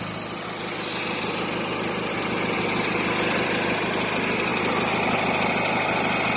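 Ford YT 12.5 garden tractor's Briggs & Stratton 12.5 hp Twin II I/C twin-cylinder engine running steadily.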